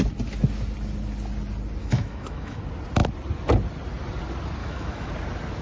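Someone getting out of a 2015 Audi A3 Sportback: a few sharp clicks and knocks of the door being opened and shut, the loudest two close together about three seconds in. A low steady hum stops about two seconds in.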